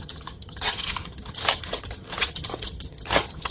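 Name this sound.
foil wrapper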